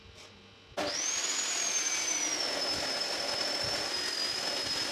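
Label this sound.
power tool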